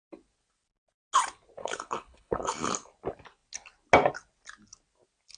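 Close-miked mukbang eating sounds: wet chewing and mouth noises of soft sugar-dusted filled donuts being eaten, with sips from glasses of milk and water. The sounds start about a second in and come in irregular clusters of short smacks and clicks.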